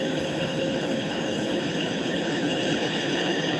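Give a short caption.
Battery-powered LEGO train's small electric motor and gears running steadily, heard close up from on board.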